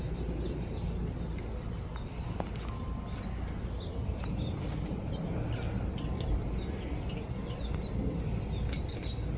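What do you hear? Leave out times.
Garden ambience.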